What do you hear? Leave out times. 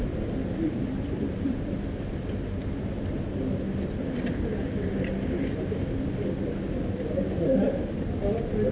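Steady low outdoor rumble with faint voices in the background now and then.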